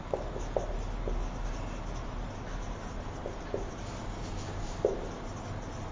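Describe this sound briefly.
Marker pen writing on a whiteboard: faint scratching strokes with a few brief squeaks of the tip against the board.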